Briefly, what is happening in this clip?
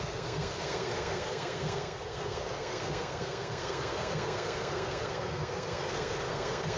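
Heavy rain pounding on a car's windshield and roof, heard from inside the cabin as a steady, dense hiss with wind.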